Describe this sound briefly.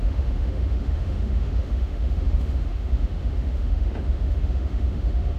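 Towboat engines running steadily: a deep, even rumble with a steady hum above it.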